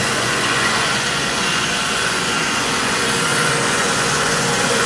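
Steady hum of running machinery, even throughout.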